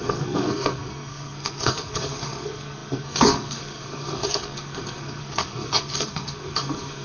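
Cardboard box being handled and its packing tape cut with a knife: a string of short scrapes and clicks, with one sharp knock about three seconds in. A low steady hum runs underneath.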